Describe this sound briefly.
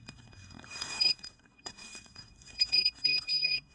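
Handheld metal-detecting pinpointer probe beeping over a target in the soil, an old aluminium milk bottle cap. A few single beeps come first.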